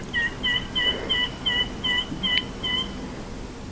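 A bird calling, a series of eight short, evenly repeated notes at about three a second, faint.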